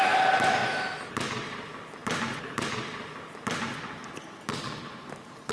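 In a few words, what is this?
basketball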